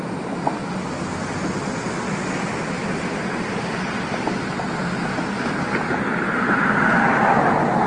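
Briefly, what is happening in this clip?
Floodwater rushing through a reservoir spillway and churning across the flooded basin.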